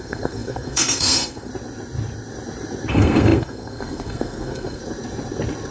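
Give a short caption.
Metal tongs knocking against a stainless steel pot as blanched cabbage leaves are lifted out of the hot cooking water, with the water splashing and dripping.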